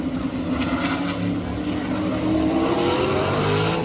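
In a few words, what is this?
race car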